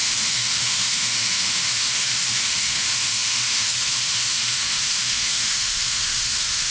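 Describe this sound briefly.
SY-class steam locomotive and coal train passing close.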